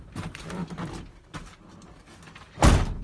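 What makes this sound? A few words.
truck door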